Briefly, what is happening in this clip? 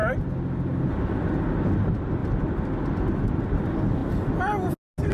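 Steady low road and engine rumble inside a moving car's cabin.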